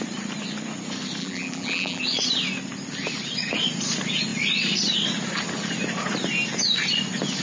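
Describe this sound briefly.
Outdoor village birdsong: many birds chirping and calling in short, overlapping bursts, over a steady high-pitched drone and scattered light taps.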